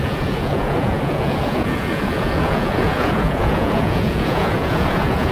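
2006 Yamaha FZ1N's 20-valve inline-four engine running steadily while the bike is ridden along the road, mixed with wind and road noise on the bike-mounted microphone.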